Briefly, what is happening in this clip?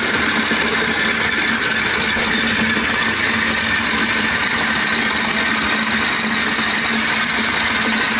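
Electric food processor running, its blade chopping tomatoes and green chillies into a fine masala.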